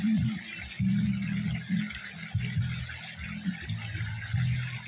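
Shallow river water running steadily around people wading in it, with a low hum that comes and goes in short spells.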